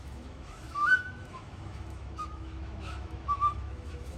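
Short whistled chirps: a louder rising one about a second in, a single note later, and a quick pair near the end, over a low steady rumble.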